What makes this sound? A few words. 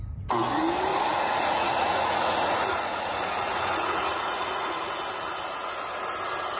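tile saw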